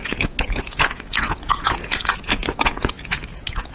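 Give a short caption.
A person biting and chewing hagfish-skin jelly (kkomjangeo-skin muk) close to the microphone.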